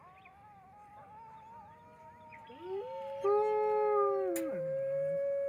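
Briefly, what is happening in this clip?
Wolves howling in chorus.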